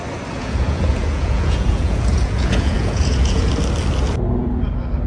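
Outdoor city street noise: a steady low rumble of road traffic, with wind on the phone microphone. Near the end it cuts abruptly to a duller, muffled traffic hum.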